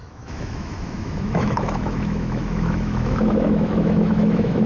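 The Old Town Sportsman 106MK kayak's built-in Minn Kota electric motor hums steadily from about one and a half seconds in, with water washing past the hull as the kayak moves off.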